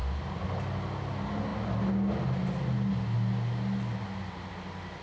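A low, engine-like hum that swells about one and a half seconds in and fades away near the end.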